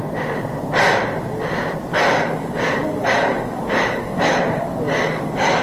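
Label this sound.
breathing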